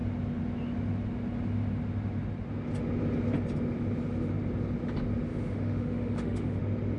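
New Holland loader tractor's diesel engine running steadily, heard from inside the cab, with a few short sharp clicks over it in the second half.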